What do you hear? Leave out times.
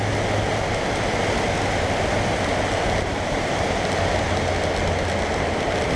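Suzuki GSX1400 motorcycle under way on a wet road in a tunnel: a steady low engine drone under loud wind and tyre noise.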